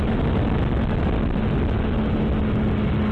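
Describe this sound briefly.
Motor and propeller of an FPV model airplane heard from its onboard camera in flight.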